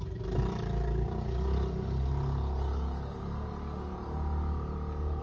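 A motor vehicle's engine running, swelling about half a second in and then holding steady as a low rumble with a hum over it.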